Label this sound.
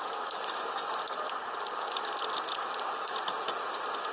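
woodpecker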